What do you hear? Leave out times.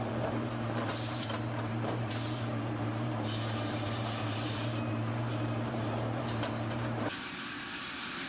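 Sawmill machinery runs with a steady low hum.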